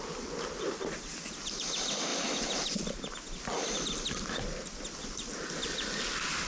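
Small birds chirping faintly in quick short notes, over soft rustling and a few light knocks.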